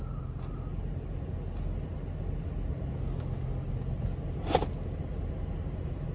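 Steady low hum of a car running while parked, heard from inside the cabin, with one short click about four seconds in.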